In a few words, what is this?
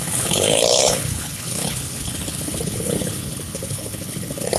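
motorcycle engine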